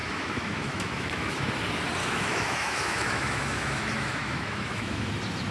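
City road traffic: cars passing on a multi-lane street, a steady rush of tyres and engines. It swells as a car goes by about one and a half to two and a half seconds in.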